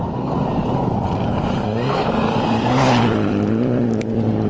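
Rally car racing past on a gravel stage. The engine rises to full throttle, loudest about three seconds in, then holds a steady high note. The sound cuts off abruptly near the end.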